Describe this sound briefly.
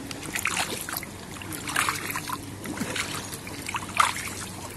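Bare feet wading slowly through ankle-deep water, making quiet irregular splashes and trickles.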